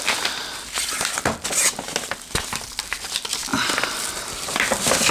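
Paper rustling and crinkling in irregular crackles as a folded paper poster is handled and unfolded.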